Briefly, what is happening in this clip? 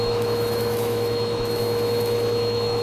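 Vacuum cleaner running with a steady, even whine through a hose and bristle brush tool scrubbing over carpet, sucking up small crunchy debris.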